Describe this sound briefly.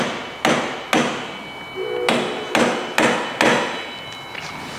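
A mallet taps the steel front axle of a scooter, driving it through the fork and wheel hub.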